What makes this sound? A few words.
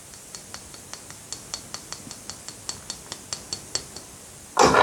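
glitter sprinkling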